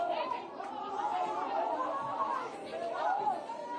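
Many voices at once: a congregation praying aloud together, a steady overlapping din of speech with no single voice standing out.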